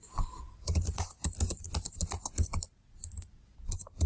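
Typing on a computer keyboard: a quick run of keystrokes begins about a second in and lasts about two seconds, then a short pause and a few more keys near the end.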